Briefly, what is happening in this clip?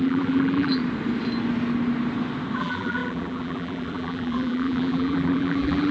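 The six-cylinder diesel engines of a Fendt 1050 Vario and a Fendt 939 Vario running under heavy load as the two tractors pull a deep plough in tandem.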